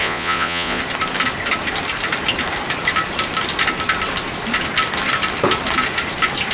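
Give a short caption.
Heavy rain pouring steadily, a dense patter full of small ticks.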